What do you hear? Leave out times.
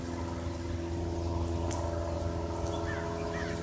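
Cessna light aircraft engine droning steadily in flight.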